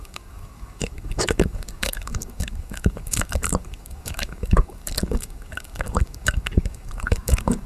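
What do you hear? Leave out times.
Pages of a large glossy magazine rustling and crinkling as they are handled close to the microphone. Many small crackles and clicks throughout.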